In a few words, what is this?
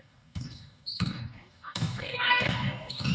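basketball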